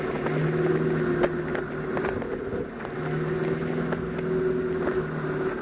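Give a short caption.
Ferrari F430's 4.3-litre V8 engine, heard from the open cabin, rising and falling in pitch again and again as the car accelerates and slows through a cone course.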